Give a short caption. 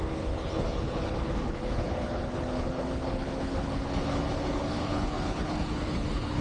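Motorcycle engine running at highway speed under heavy wind rush on the bike-mounted microphone. The engine note climbs gently as the bike accelerates.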